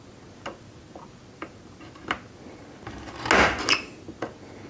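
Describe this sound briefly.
Automatic center punch firing against pinch rivets in an aluminum window frame.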